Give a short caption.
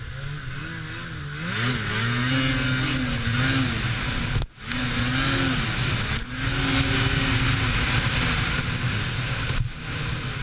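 Lynx Rave RE 850 E-TEC snowmobile's two-stroke twin engine revving up and down under throttle while being ridden, over a steady hiss.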